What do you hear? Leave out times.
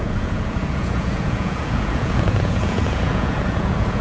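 Car engine running with a steady wash of tyre and water noise from a wet road, heard from inside the cabin.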